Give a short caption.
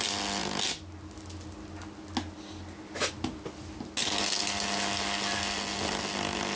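High-voltage arc from a microwave oven transformer crackling and snapping in irregular bursts as it burns into a broken LCD panel, turning in stretches into a steady buzzing hiss. A low, steady transformer hum sits under it throughout.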